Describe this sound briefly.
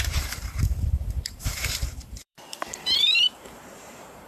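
Handling noise and rustling with scattered clicks as the wire of a dipole antenna is shortened with cutters.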